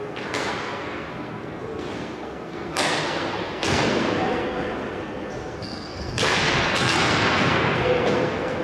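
Indoor hockey play: sharp knocks of sticks and ball, the ball striking the side boards, each one echoing through the sports hall. The knocks come irregularly, several of them, with louder ones about two and a half, three and a half and six and a half seconds in.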